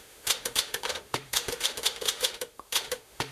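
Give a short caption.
1949 Smith-Corona Clipper manual portable typewriter being typed on: quick runs of typebar strikes against the platen, broken by short pauses.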